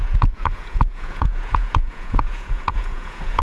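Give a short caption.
Whitewater kayak paddled into a river rapid, heard from on board.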